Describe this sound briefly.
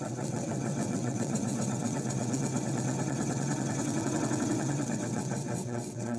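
Diaphragm pump of a Navy air supply unit being run, its diaphragm centre working in and out, making a steady mechanical running sound with a fast, even rhythm.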